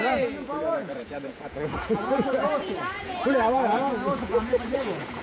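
Indistinct chatter of several voices, talking over one another.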